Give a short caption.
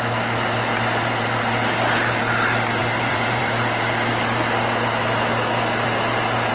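Steady low mechanical hum with a constant hiss, unchanging throughout.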